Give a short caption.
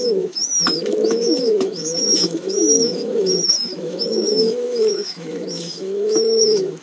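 Domestic pigeons cooing.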